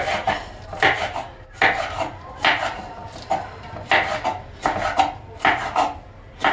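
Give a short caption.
A kitchen knife slicing long green peppers into rings on a wooden cutting board.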